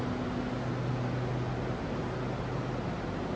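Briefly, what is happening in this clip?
Steady hum and rush of air from a standing SRT Red Line electric train's air conditioning and auxiliary equipment.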